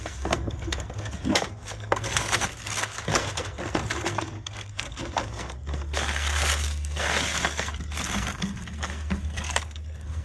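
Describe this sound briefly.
Plastic bags and packaging rustling and crinkling as hands dig through dumpster trash, in many irregular crackles, over a steady low hum.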